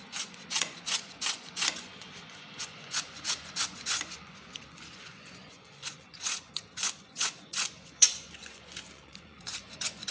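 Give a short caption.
Kitchen knife finely chopping taro (colocasia) leaves, each stroke a sharp tap of the blade on a metal surface.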